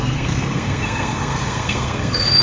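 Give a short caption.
Busy street traffic: motorbikes and other vehicles running with a steady low noise, with brief high-pitched tones now and then.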